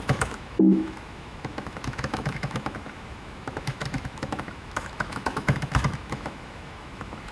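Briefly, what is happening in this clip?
Typing on a computer keyboard: irregular key clicks as a command is entered.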